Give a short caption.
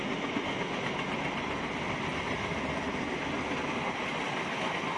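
Freight train cars (boxcars and covered hoppers) rolling past at speed: a steady noise of steel wheels running on the rails.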